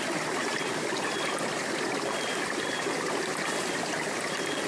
Vassar College, Raymond Avenue, Poughkeepsie, NY, USA - Vassar Farm, fresh snow, sunny afternoon, water trickling under thin ice downstream from beaver dam
Standing on a boardwalk above a stream and swampy area created by a beaver dam, thin ice with water trickling below